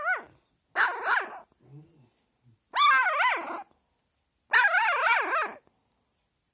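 A small puppy barking in high, thin yips, four calls about a second each, every one wavering up and down in pitch. The puppy is barking on its owner's command to 'speak' and show how fierce it is.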